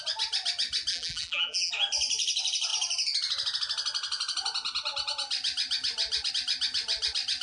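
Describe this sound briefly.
Oriental dollarbird calls: a fast, harsh chattering of rapidly repeated notes, broken by downward-sliding phrases, in a sped-up recording.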